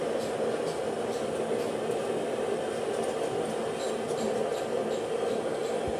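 A steady machine noise, unchanging in level, with faint light ticks over it.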